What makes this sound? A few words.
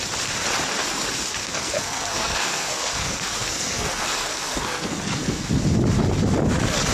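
skis on snow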